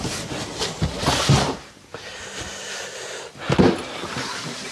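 Cardboard and packing material rustling and scraping for about two seconds while a cardboard box is handled. Then comes one sharp knock, the loudest sound, as the box is lifted off the wooden workbench.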